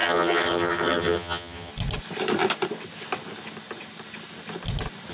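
Apple Pencil writing on an iPad's glass screen: scratchy strokes of the plastic tip for the first second or so, then light ticks, with two sharper clicks about three seconds apart.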